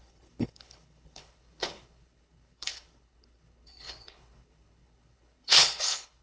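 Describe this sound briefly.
Hand tools and metal engine parts clinking and knocking during work on a small ATV engine's cylinder head: scattered light clicks and clanks.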